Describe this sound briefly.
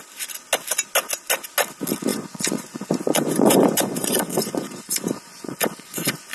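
Clamshell post-hole digger working a hole in hard red clay: many sharp, irregular clinks and knocks as the steel blades are driven in, with stretches of scraping and crunching soil.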